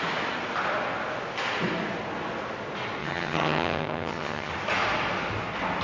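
Close-range ice hockey play: skates scraping on the ice, with several sharp knocks and thuds of sticks, puck and players against the boards and glass.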